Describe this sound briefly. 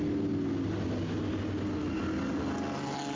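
A succession of historic sports-racing cars passing on a wet circuit, each engine rising in pitch under acceleration and dropping through gear changes, with overlapping passes, over a hiss of tyre spray.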